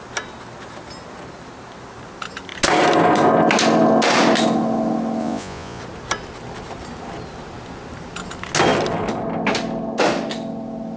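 A Ramset powder-actuated nail gun firing into the shackle of a steel U-lock: a sharp bang followed by a couple of seconds of metallic ringing as the shot knocks the shackle straight off. The bang and ringing come twice, about six seconds apart, the second followed by a smaller knock.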